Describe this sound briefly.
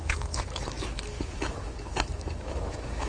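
People chewing and biting into food, with scattered sharp clicks throughout over a steady low hum.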